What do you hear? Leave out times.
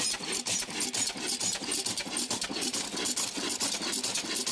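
Old 22 hp stationary diesel engine running with a regular thudding exhaust beat.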